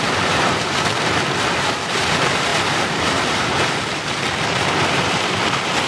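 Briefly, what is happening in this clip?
Torrential rain pouring onto a car's roof and windows, heard from inside the car as a loud, steady rush of noise.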